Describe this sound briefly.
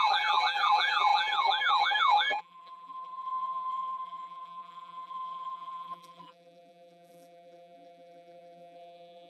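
Several weather alert radios sounding their warbling alarms together for a severe thunderstorm warning.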